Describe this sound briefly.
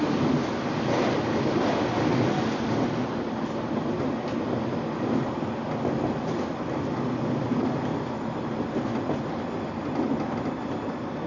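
JR East 701 series electric train running along the line: steady rumble of wheels on rail with clicking over the rail joints.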